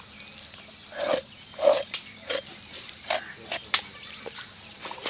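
Knife slicing into the skin of a raw whole duck and knocking on a wooden chopping block: a run of short, soft cuts and taps, the loudest two about a second and two seconds in.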